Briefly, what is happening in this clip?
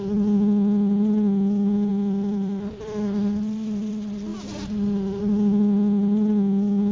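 Honeybees buzzing in a steady, loud hum with a wavering pitch.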